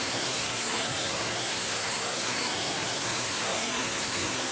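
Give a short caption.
A single-drop waterfall in heavy rainy-season flow, pouring over a large boulder into a plunge pool with a steady, even rush of water.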